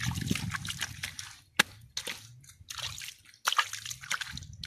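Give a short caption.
Shallow water sloshing and splashing in irregular bursts.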